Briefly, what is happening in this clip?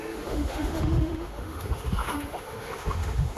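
Wind buffeting the microphone and water splashing around a boat moving over open water, in uneven gusts with scattered low thumps.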